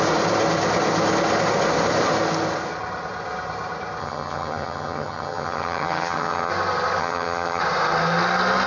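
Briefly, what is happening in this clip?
Diesel engine of a small NZR Tr-class shunting locomotive running steadily and loudly.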